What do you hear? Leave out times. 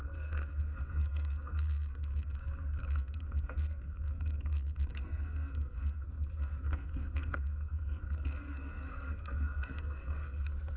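Wind buffeting the camera microphone on a moving mountain bike, with tyre and road noise. It is a steady, heavy low rumble with frequent small clicks and rattles from the ride.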